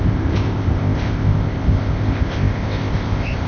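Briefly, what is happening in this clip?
Diesel gensets on refrigerated shipping containers running together as a steady low hum.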